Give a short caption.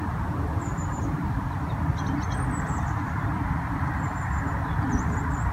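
Steady low outdoor rumble of wind, with faint, high bird chirps a few times.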